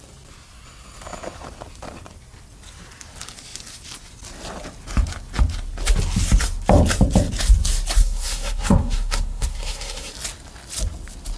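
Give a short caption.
Cooked potato chunks being mashed with a wire potato masher in a glass bowl.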